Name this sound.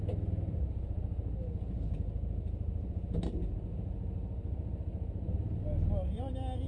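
vehicle engine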